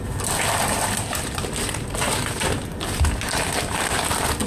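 Crinkling and rustling of a rolled diamond-painting canvas in its clear plastic sleeve as it is rolled up and handled, with irregular small crackles.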